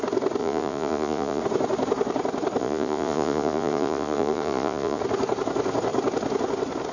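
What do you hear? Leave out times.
JGSDF Bell UH-1 helicopter running steadily overhead: the beat of its two-bladed main rotor over its turboshaft engine.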